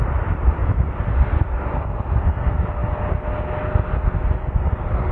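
Twin-engine wide-body jetliner at takeoff power, its jet engines giving a steady, deep rumbling roar through the climb-out just after lift-off.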